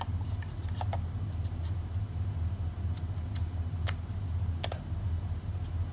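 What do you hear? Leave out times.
Small hard-plastic clicks and taps from a GoPro Hero 8 camera and its battery being handled and fitted by hand: about a dozen scattered clicks.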